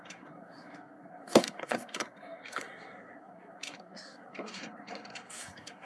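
A few light clicks and taps from hands working over a metal pizza peel and prep table, over faint steady background noise. The sharpest click comes about one and a half seconds in, with a quick cluster just after it and scattered lighter ones later.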